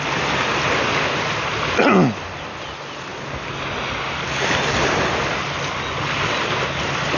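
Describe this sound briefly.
Waves washing onto a sandy beach, with gusts of wind buffeting the microphone.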